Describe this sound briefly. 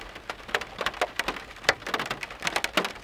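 Steady rain falling, a dense irregular patter of drops.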